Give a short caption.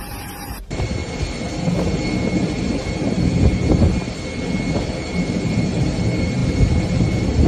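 Storm wind and heavy rain rushing over a flooded airport apron, with a thin steady whine from machinery on top.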